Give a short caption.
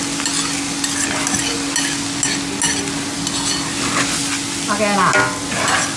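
A metal spatula stirring and scraping food frying in a wok, with a sizzle underneath and frequent sharp clinks and scrapes of the spatula against the pan.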